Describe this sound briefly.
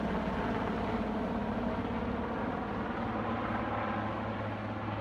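Sikorsky S-61N helicopter's rotors and twin turboshaft engines, heard flying low overhead, a loud steady thrumming noise.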